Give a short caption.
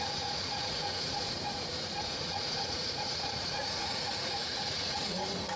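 Surgical suction cannula hissing steadily as it draws saline irrigation and blood out of a burr hole while a chronic subdural haematoma is washed out.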